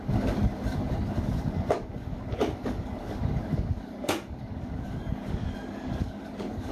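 Hard plastic parts of a ride-on toy car clicking and knocking as they are pressed and snapped into place, about six sharp separate knocks spread through, over a steady low hum.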